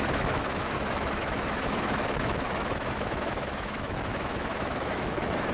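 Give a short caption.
Helicopter running steadily.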